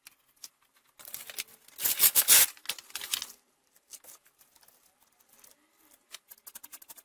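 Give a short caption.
Hook-and-loop (velcro) fabric strips being worked by hand.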